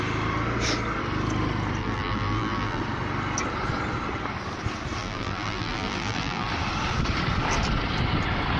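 Motorcycle engine running at a steady speed while riding. Wind buffets the microphone, gusting more in the second half.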